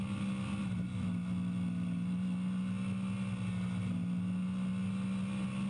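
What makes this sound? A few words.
race car engine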